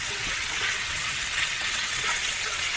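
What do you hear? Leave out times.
Flour-coated chicken breasts sizzling steadily in shallow oil in a nonstick skillet.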